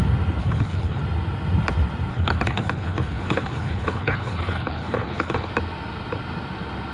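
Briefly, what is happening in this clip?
Steady low rumble heard from inside a car stopped at a railroad crossing, with scattered clicks and knocks throughout.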